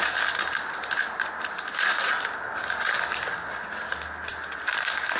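A trading-card pack wrapper crinkling and being torn open, with cards handled, in several short crackly spells, the loudest about one and a half seconds in.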